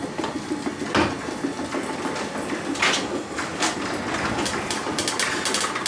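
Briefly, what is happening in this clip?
Ryobi One+ 18-volt battery garage door opener running the door down, on a 1.5 amp-hour battery.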